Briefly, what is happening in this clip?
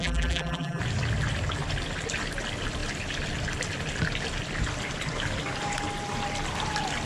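Steady trickling and splashing of water into a small lined fish pond from a PVC pipe outlet, with rain dotting the water surface.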